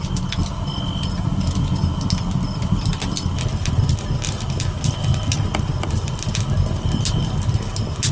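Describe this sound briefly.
Wood fire crackling in a stone hearth, burning down to embers: scattered sharp pops over a steady low rumble.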